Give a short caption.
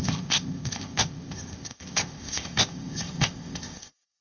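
Donruss Optic football trading cards being flipped through by hand, one after another: a string of short card clicks and snaps at irregular intervals over a low steady hum.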